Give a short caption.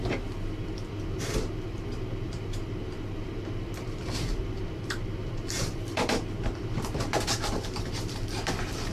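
Cardboard trading-card hobby box (2017-18 Upper Deck Synergy hockey) being opened and its foil packs handled and torn: scattered crinkles, scrapes and taps.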